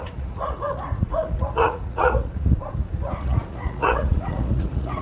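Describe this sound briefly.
Dog barking in quick, irregular runs of short barks, over a low wind rumble on the microphone.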